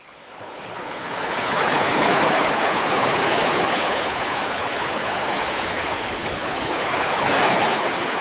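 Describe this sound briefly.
Ocean surf.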